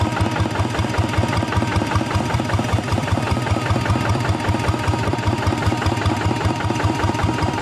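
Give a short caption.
Single-cylinder diesel engine of a Quick G1000 Boxer hand tractor running steadily at idle, with an even, rapid firing rhythm.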